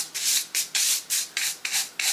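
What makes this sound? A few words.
brush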